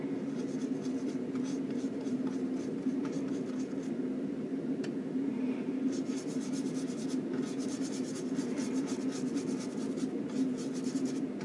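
Oil paint being worked with a paintbrush: runs of quick, scratchy brush strokes, thickest in the second half, over a steady low hum.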